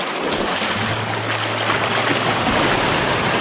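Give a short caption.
White water rushing through a small river weir's chute and the rapids below it, growing steadily louder as the canoe runs through.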